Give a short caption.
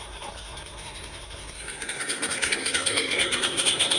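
Live-steam garden-railway locomotive, a 7/8ths-scale Accucraft Edrig conversion, running with a train of small wagons: hissing steam and the clatter of little wheels on the track.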